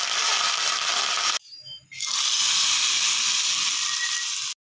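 Hot oil sizzling with mustard seeds and curry leaves in a small steel pan, a tadka being tempered. The sizzle breaks off about one and a half seconds in, comes back half a second later, and stops abruptly near the end.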